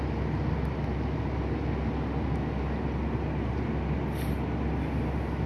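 Steady low machinery rumble with a constant hum from a cruise ship as it berths.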